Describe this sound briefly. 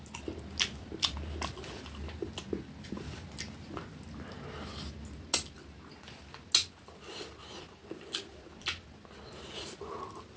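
Close-miked eating sounds: wet chewing and lip smacking as a person eats rice and curry with his hand, with irregular sharp smacks and clicks.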